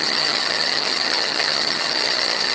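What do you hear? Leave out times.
Steady chorus of chirping insects, a constant high-pitched trill over a background hiss.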